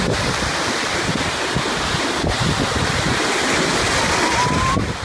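Lake Michigan surf breaking and washing over the shallows, a steady rushing noise, with wind buffeting the microphone in low thumps. The rush drops a little near the end.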